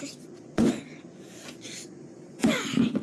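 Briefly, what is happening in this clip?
Hammer blows on a cardboard box.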